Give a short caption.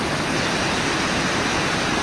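A river waterfall rushing, water pouring over a low falls in one steady, even roar of noise that does not change.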